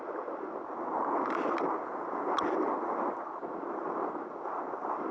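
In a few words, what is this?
wind and water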